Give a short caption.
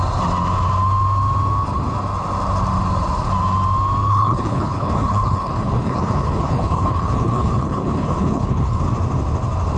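Formula Renault single-seater's engine running hard at speed, heard from the cockpit with wind rush.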